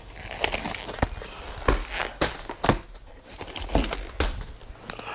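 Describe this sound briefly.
Plastic-wrapped bedsheet packages rustling and crinkling as they are pulled out of a packed bale and handled, with irregular sharp knocks and clatters as they are moved about.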